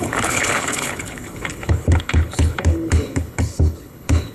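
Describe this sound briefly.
String beans and mung bean sprouts tipped from a dish into a pot of boiling broth with a soft hiss.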